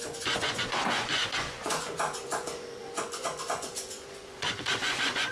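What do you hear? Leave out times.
Grooming shears snipping through a terrier's coat in quick runs of cuts, about six runs with short pauses between them, over a faint steady hum.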